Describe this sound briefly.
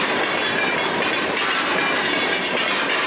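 Freight train cars (autoracks, boxcars, covered hoppers) rolling past close by: a loud, steady rumble and rattle of wheels on rail, with occasional sharp clicks.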